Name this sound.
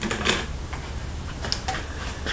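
hand tools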